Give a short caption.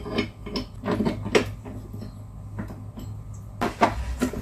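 Scattered clicks and metallic knocks as a beater attachment is fitted onto a stand mixer and a spatula knocks and scrapes in a steel mixing bowl.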